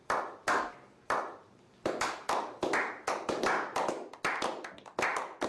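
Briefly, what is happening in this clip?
A slow clap by several men.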